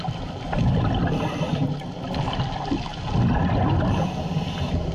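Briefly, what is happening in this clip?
Underwater scuba audio.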